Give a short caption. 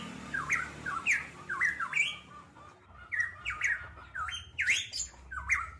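Caged pitohui (cucak emas Papua) singing loudly.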